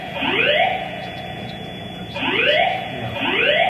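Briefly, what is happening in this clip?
Building fire alarm voice-evacuation system sounding its alert tone.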